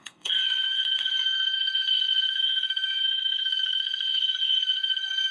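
A key switch clicks, then a fire alarm bell on the releasing panel rings steadily, not pulsing, for about five seconds: the steady alarm that marks the manual release circuit going straight into release without a countdown. It cuts off abruptly when the alarm is silenced.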